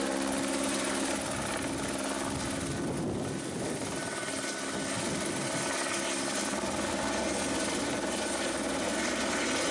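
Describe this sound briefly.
Helicopter hovering overhead, lifting a floodlight-mast section on a long line: steady rotor and engine noise.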